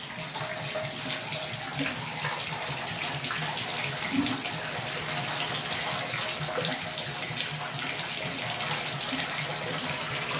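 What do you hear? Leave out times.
Bathtub spout running a steady stream of cold water onto the tub floor and down the drain, splashing with an even hiss. The water is flushing sulfuric-acid drain cleaner through a slow, clogged tub drain.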